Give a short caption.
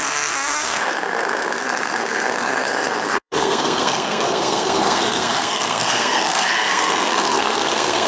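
Small, high-revving model glow engines of RC micro pulling tractors running loudly, the revs rising and falling several times as they are warmed up and run.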